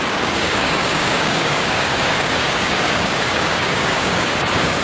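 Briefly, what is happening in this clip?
Steady rushing of a mountain river's whitewater rapids and waterfall.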